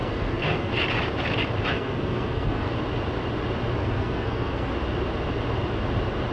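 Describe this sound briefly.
Steady noise inside a car cabin driving slowly through snow: engine and tyres, with the heater fan blowing on full defrost.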